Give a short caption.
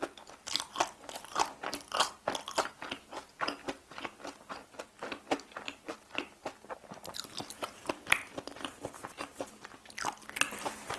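Close-miked biting and chewing of a crispy, crumb-coated fried hot dog.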